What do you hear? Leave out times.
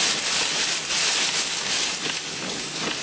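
Heavy rain and strong thunderstorm wind against a car driving through the storm: a steady, dense hiss.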